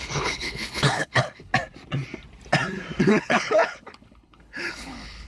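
Two people coughing and laughing in short, sudden bursts after swigging juice straight from the carton.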